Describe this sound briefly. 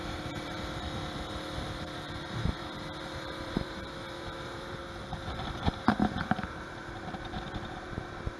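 Yamaha 115 hp VMAX outboard motor running at speed, its steady engine tone laid over rushing wind and water, with a few thumps as the hull hits the chop.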